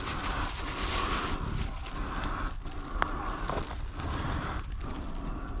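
Dry leaves and brush crunching and rustling underfoot as someone walks through the woods, with a sharp snap about three seconds in.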